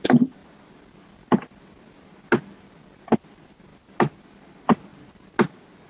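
Seven short, sharp clicks, about a second apart, from the pointer input as lines are drawn on an on-screen whiteboard.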